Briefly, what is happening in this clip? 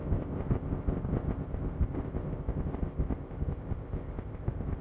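Wind buffeting the microphone together with the road and engine noise of a sport motorcycle riding at highway speed, as a steady rumbling rush.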